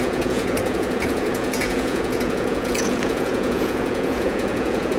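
Steady rattling drone of a small engine or motor running without change, with a few faint clicks about two and three seconds in.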